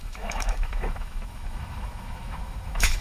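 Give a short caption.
A bowfishing bow being shot: rustling and small clicks as the bow is raised and drawn.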